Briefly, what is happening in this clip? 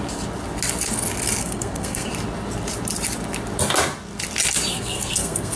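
Plastic wrapping crinkling and tearing in short irregular crackles as a block of modelling clay is unwrapped by hand, over a steady low hum.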